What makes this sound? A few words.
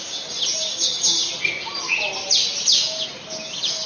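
bird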